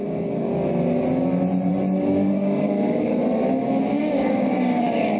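Several Honda Civic race cars with VTEC engines revving hard as they pull away from a standing start. The engine noise builds over the first second, then stays loud with engine notes slowly rising.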